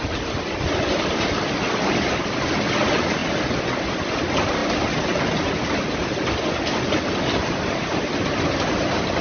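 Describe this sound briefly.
Typhoon wind and driving rain, a steady rushing noise.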